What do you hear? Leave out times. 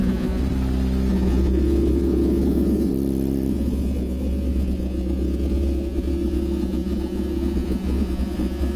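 Honda CBR600RR's inline-four engine being started.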